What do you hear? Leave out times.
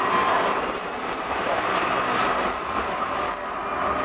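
A Turin series 7000 tram rolling along street track, heard from inside its rear cab: a steady running noise of wheels on rails.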